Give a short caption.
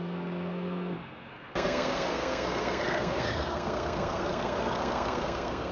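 Diesel drag trucks launching hard down the strip: the engines climb and drop in pitch through the gear changes under a high rising turbo whine.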